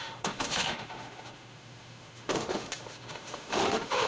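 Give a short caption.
Molded plastic car door panel being lifted and turned over on a workbench: a series of short scrapes and knocks.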